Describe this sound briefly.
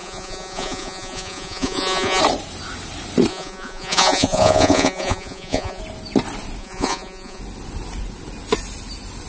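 Metal ladle scooping cooked rice into a large metal pan and stirring it through, giving irregular scrapes and several sharp clinks of metal on metal.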